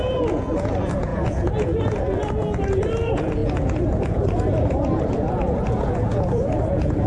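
Pickleball paddles popping against balls on several outdoor courts, many sharp ticks at uneven intervals, over players' voices and a steady low rumble.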